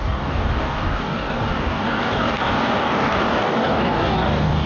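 A 1960s American convertible drives close past, its engine and tyre noise swelling to a peak about three and a half seconds in and then fading as it moves away. Wind rumbles on the microphone throughout.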